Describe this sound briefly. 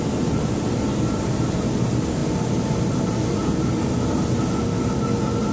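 Kidder 886 Centraflex flexographic printing press running: a loud, steady mechanical hum with a constant low drone and fainter steady whines above it.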